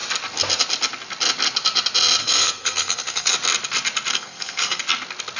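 Mini pen plotter driven by small stepper motors salvaged from DVD drives, ticking and rasping in fast, irregular runs of clicks as it traces a drawing full of curves.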